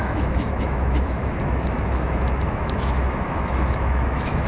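Wind buffeting the microphone: a steady low rumble with a rushing hiss, and a few faint ticks.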